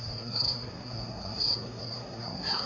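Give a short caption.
A cricket chirping at night.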